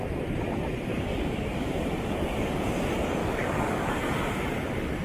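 Small surf waves breaking and foam washing up over the sand: a steady rush of water that swells a little in the middle, with a low rumble beneath.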